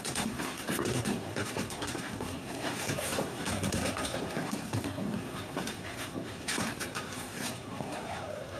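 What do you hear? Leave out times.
Several poodles moving about on a tiled floor, their claws clicking and tapping irregularly.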